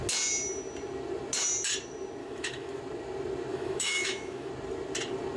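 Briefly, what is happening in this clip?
Hand hammer striking a chisel held on a steel bar on the anvil.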